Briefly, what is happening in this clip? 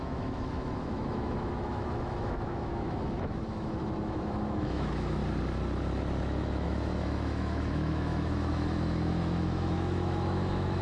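Italika 200 cc single-cylinder motorcycle engine running under way, its note rising and falling gently with the throttle, over steady road noise.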